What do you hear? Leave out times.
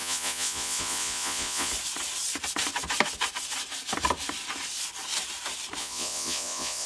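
A toothbrush scrubbing a copper radiator bowl in soapy water, with quick, even back-and-forth strokes.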